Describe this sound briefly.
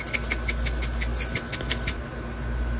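Ground beef sizzling in hot oil in a frying pan.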